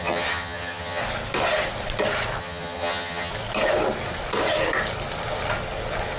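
Metal spatula stirring and tossing sauce-coated paneer and vegetables in a non-stick kadai: irregular scrapes with several sharp knocks of the spatula against the pan, over a soft sizzle of the sauce on low flame.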